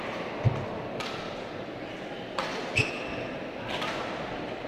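Badminton doubles rally on an indoor court: a few sharp racket hits on the shuttlecock and thuds of players' feet landing, the loudest a heavy thud just under half a second in, over steady background noise of the hall.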